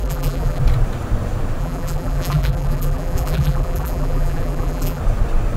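Typing on a computer keyboard: scattered, irregular key clicks over a low steady hum.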